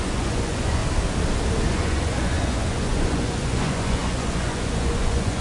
The sound of a motorbike in the background.
Kerkira, Greece, 16 April 2019